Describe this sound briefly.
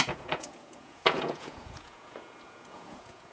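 Handling noise from a bundle of LED pixel strings on a wooden workbench: about eight short, irregular clicks, knocks and rustles as one string set is unplugged from its connector and another is plugged in.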